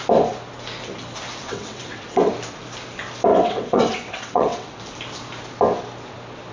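Gloved hand squeezing and pressing wet sour cassava starch dough in a glass bowl: six short, soft wet slaps at irregular intervals while water is worked into the dough to bring it to piping consistency. A faint steady low hum runs underneath.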